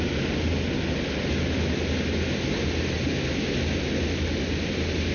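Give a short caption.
Sea Ray Sundancer's MerCruiser 7.4-litre inboard V8 idling as the boat moves slowly ahead. It is a steady low rumble under an even hiss.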